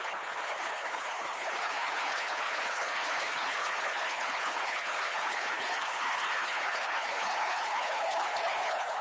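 Large arena crowd applauding steadily, a dense, unbroken clapping, with a few voices calling out over it in the second half.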